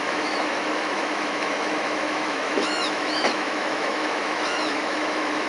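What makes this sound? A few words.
animal calls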